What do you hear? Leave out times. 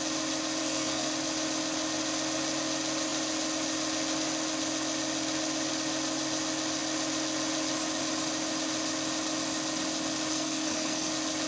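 Chinese mini lathe running at a steady speed while a blue nano solid carbide boring bar cuts the bore of a 316 stainless steel workpiece: an even machine hum with a high whine over it.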